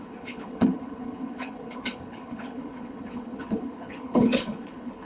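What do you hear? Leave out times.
Plastic spatula scraping and tapping inside a jar as soaked red lentils are knocked out into a blender jug: scattered quiet clicks and taps.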